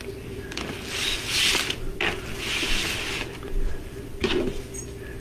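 Craft mesh and ribbon rustling as it is handled and worked onto a wreath frame, in two spells of about a second each, with a few light clicks and knocks between them.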